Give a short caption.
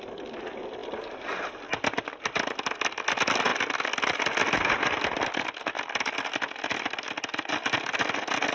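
Many glass marbles clattering and rolling against one another on a pegboard as balls crash into the packed rows.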